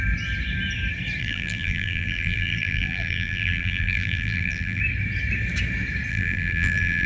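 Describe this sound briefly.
A steady, high, unbroken drone of insects.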